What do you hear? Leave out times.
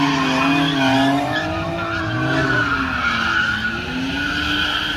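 A car doing donuts, its engine held high in the revs and rising and falling as the throttle is worked, with the tyres squealing continuously against the pavement.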